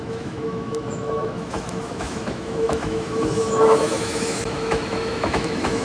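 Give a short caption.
Hankyu electric commuter train running past at close range.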